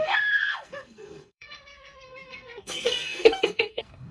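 Domestic cat yowling, a few drawn-out meows in a row.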